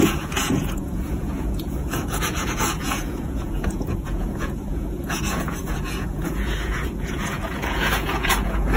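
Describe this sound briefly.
Kitchen knife chopping raw horse mackerel on a wooden cutting board: soft, irregular taps and scrapes of the blade on the board.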